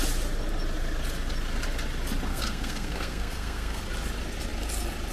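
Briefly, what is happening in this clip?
Road traffic rumbling close by.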